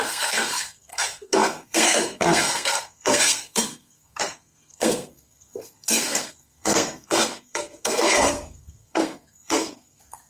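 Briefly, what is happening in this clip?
A spatula scraping and knocking against a metal pan as chicken and vegetables are stirred, in irregular strokes.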